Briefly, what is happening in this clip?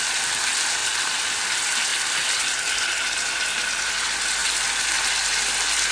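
Beef cubes, chopped onion and garlic sizzling steadily in hot butter in a steel pot.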